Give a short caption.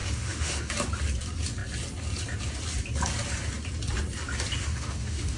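Shower water running, spattering steadily with many small irregular ticks.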